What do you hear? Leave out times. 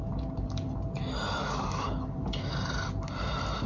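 Close-up chewing and mouth sounds of a person eating fried chicken, with scattered short clicks and smacks over a steady low hum.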